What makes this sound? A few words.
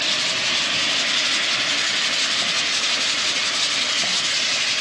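wind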